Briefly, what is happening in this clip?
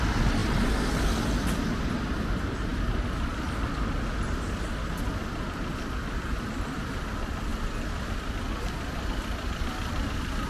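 City street traffic: a steady rumble of cars passing on the road.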